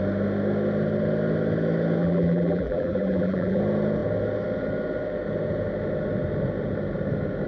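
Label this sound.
motorcycle engine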